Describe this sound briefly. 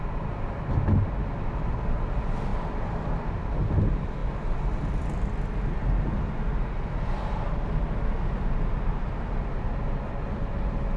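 Car driving, heard from inside the cabin: a steady low rumble of engine and tyre noise, with a few thumps.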